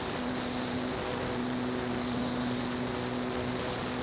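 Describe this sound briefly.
Calypso RC airplane's motor and propeller running steadily in flight, heard from the onboard camera with a heavy rush of wind over the microphone. A high whine rises and falls a couple of times as the throttle changes.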